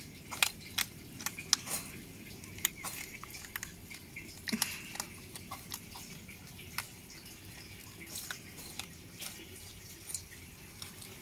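Hedgehogs chewing and crunching food at close range: faint, irregular crisp clicks and crunches, thickest in the first half, with one sharper crack about four seconds in.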